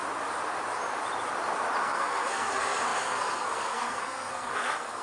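Eachine E70 Mini micro quadcopter in flight, its small motors and propellers giving a steady buzz with a faintly wavering pitch.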